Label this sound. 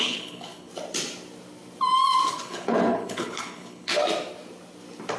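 monkey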